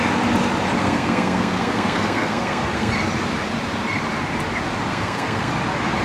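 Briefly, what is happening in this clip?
Steady background noise of distant city traffic, with a few faint short bird chirps.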